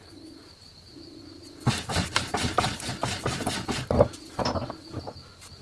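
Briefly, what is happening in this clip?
Ratchet wrench clicking in quick runs as it turns the screw of a shop press, pressing a rubber bushing into a strut rod.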